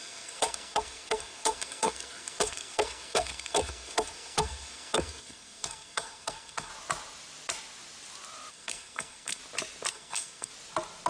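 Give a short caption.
Axe chopping into a standing birch log, hewing chips off its face.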